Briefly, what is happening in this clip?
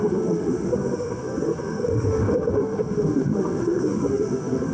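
Steady, muffled underwater rumble with bubbling from air venting out of sea-walking dive helmets fed by surface air hoses.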